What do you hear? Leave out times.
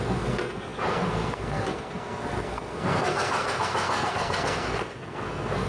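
Street track-construction site noise: heavy machinery engines running steadily, with a few sharp knocks and some voices in the background.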